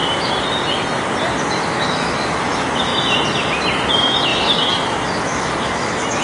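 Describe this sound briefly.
Songbirds singing in repeated chirps and trills.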